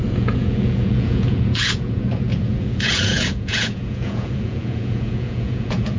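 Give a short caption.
Cordless screwdriver running in several short bursts, backing screws out of an air handler's sheet-metal access panel. Under it runs the steady hum of the air handler's blower, which keeps running.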